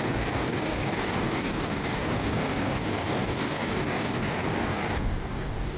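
Floodwater rushing and churning through a concrete-walled channel, a steady, loud wash of white-water noise. About four and a half seconds in it turns suddenly quieter and duller.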